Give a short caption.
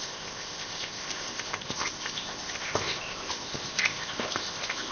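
Water drops falling from the mossy rock overhang of a cave, pattering irregularly onto leaves and wet ground over a steady hiss.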